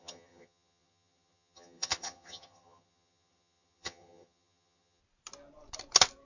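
Hard plastic clicking and clattering in four short bursts, the sharpest click about five and a half seconds in, as the plastic back case of a Samsung RV511 laptop is worked loose.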